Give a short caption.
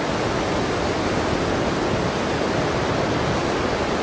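Steady rush of low surf on a sandy beach, mixed with wind on the microphone.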